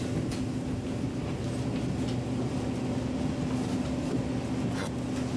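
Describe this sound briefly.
Inside a Saltsjöbanan C10/C11 electric train creeping along the platform: a steady low electrical hum under the running noise, with a few sharp clicks now and then.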